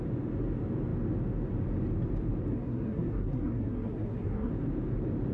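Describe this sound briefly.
Steady low rumble of a moving car heard from inside the cabin, tyre and engine noise at cruising speed.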